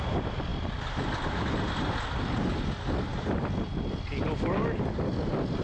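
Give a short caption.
Caterpillar 988 wheel loader's diesel engine running steadily under load while it holds a CAT D9H dozer up off the ground, with a steady high whine over the rumble.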